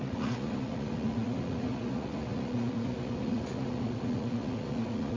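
Steady mechanical hum of restaurant kitchen equipment (ventilation and refrigeration) running, with one constant low tone over an even whooshing noise.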